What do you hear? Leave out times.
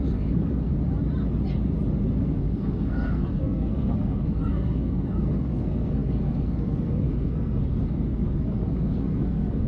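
Steady low rumble inside an airliner cabin during descent: engine and airflow noise heard from a window seat.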